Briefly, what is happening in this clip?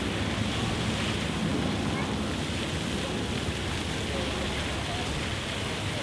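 Splash-pad fountain jets spraying and splattering onto wet paving, a steady rush of water, with children's short shouts now and then.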